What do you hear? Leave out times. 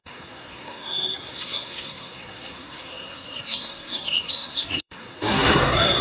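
Birds chirping over a steady background hiss.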